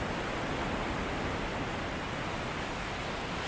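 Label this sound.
ocean waves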